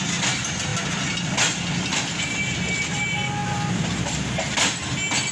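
Passenger coaches of a train rolling past close by: a steady rumble of wheels on rail, broken by sharp clacks as the wheels cross rail joints, with a faint brief squeal in the middle.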